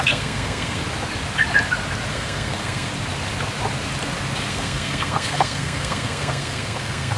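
Chickens clucking now and then, a few short calls scattered over a steady low hum and hiss.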